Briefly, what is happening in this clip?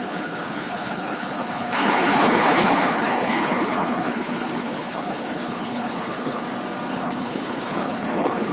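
CK6031B heavy-duty face lathe running: a steady machine drone carrying several steady whining tones.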